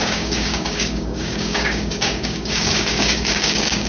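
Plastic packaging rustling and crinkling, with a few light taps, as small sealed bags of diamond-painting drills are picked up and handled.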